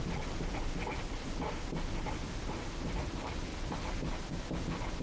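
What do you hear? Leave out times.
Pen scratching across paper in short, irregular strokes as someone writes by hand, over a low steady hum.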